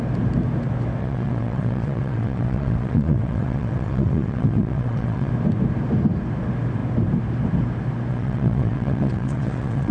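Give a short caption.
Cabin noise inside a JR Central N700A Series Shinkansen car as it pulls into a station: a steady low rumble of wheels on rail and running gear, with a faint steady hum above it.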